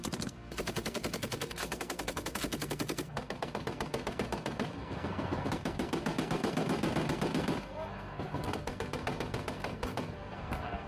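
Machine-gun fire in long, rapid bursts of roughly nine or ten shots a second, loudest in the middle, easing briefly before a final burst near the end.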